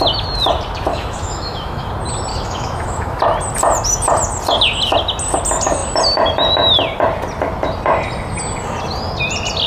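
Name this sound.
steak sizzle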